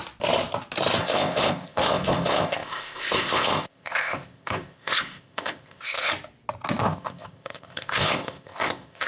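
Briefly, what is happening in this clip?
Ryobi impact driver hammering in rapid strokes as it drives screws into 3D-printed holders on a wall board.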